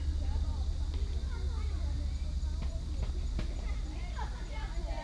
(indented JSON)
{
  "title": "頭城鎮運動公園, Yilan County - Child",
  "date": "2014-07-07 15:37:00",
  "description": "In Sports Park, Birdsong, Very hot weather",
  "latitude": "24.86",
  "longitude": "121.82",
  "altitude": "9",
  "timezone": "Asia/Taipei"
}